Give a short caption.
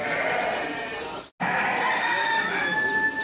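Goats bleating, several calls one after another.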